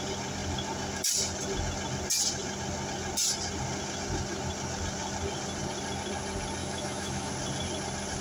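Class 159 diesel multiple unit idling with its underfloor Cummins diesel engines, a steady rumble and hum. Three short, sharp hisses of air from the train's air system come about a second apart, around one, two and three seconds in.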